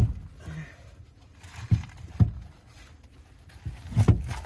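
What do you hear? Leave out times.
Irregular heavy thuds and metallic clunks, about seven knocks spread through the span, from working a BMW E36 rear differential loose and out of its subframe.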